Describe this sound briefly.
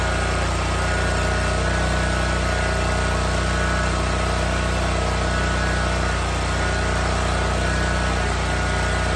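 Cub Cadet zero-turn mower engine running steadily just after starting, while the lap bars drive the jacked-up rear wheels to bleed air from the hydrostatic transmissions.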